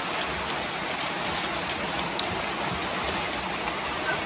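A river rushing steadily, with light crinkles and ticks of a plastic instant-noodle packet being handled and torn open.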